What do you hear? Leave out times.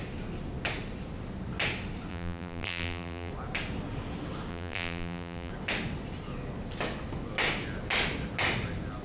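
Chalk striking a chalkboard while small orbital loops are drawn: about a dozen short, sharp knocks at uneven intervals, over a faint steady low hum.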